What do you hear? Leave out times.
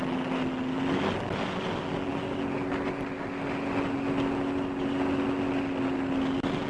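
Personal watercraft engine running at speed, a steady drone whose pitch steps up or down a few times as the throttle changes, over rushing water spray and wind on the microphone.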